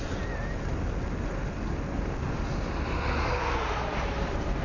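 Wind rushing over the microphone together with steady tyre and road rumble from a velomobile riding on asphalt, with a faint tone sliding downward about three seconds in.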